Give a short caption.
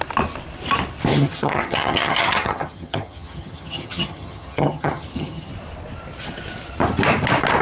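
Notched wooden frame pieces being pushed and slid together in their joints, wood rubbing on wood, with clusters of sharp knocks from a wooden mallet tapping the joints home.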